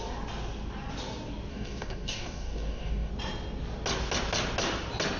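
Raw egg being cracked for separating the yolk: five sharp knocks against a hard edge in about a second, about three and a half seconds in, each with a short clinking ring.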